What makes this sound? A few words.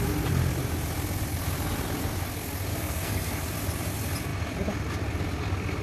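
spray gun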